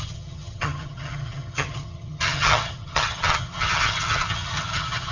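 Dry spaghetti being pulled from its cardboard box: several crinkling, rattling scrapes of the stiff pasta sticks against the box, over a steady low hum.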